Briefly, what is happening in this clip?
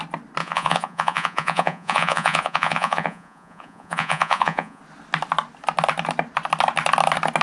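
Fast typing on a custom mechanical keyboard with lubed Gateron Black linear switches, PBT SA-profile keycaps and an aluminium plate.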